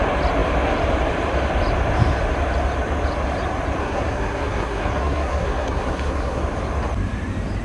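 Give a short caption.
Citilink Airbus A320's jet engines running with a steady low rumble.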